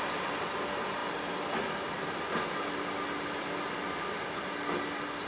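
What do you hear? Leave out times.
Pair of VR Sr1 electric locomotives passing at low speed: a steady hum, with wheels clicking over rail joints and points.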